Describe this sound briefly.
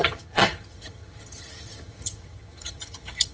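Tarot cards being handled on a table.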